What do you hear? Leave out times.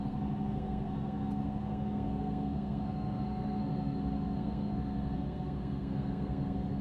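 MAN Lion's City NÜ 323 city bus heard from inside on a ride.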